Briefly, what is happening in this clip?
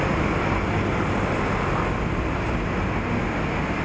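Steady city street traffic noise from cars, buses and scooters.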